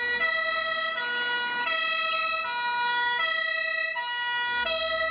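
German fire engine's two-tone siren (Martinshorn) sounding, switching back and forth between a lower and a higher note, each held about two-thirds of a second. A low rumble lies under it near the start and again near the end.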